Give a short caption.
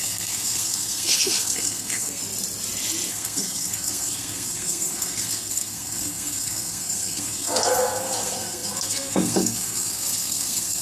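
Kitchen faucet running steadily.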